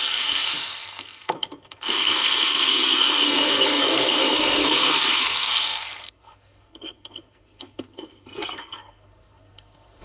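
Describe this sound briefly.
Ratcheting spanner clicking on a bolt.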